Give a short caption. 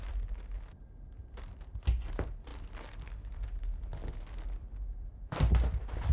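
A cat shoving and pouncing on a cardboard scratching pad, sliding it over a shag rug and a wooden floor.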